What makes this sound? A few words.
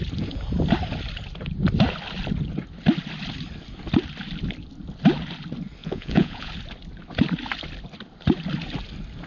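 fishing clonk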